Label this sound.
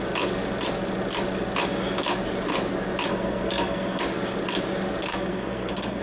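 control dial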